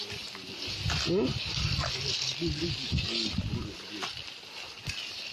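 Low, muffled men's voices and grunts in short fragments, one rising in pitch, among the rustle and sharp cracks of dense brush being pushed through, over a steady high hiss.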